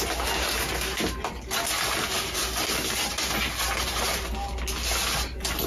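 Items being rummaged through and shifted inside a cardboard box: papers and plastic packets rustling, with scattered light knocks and clicks. A steady low hum runs underneath.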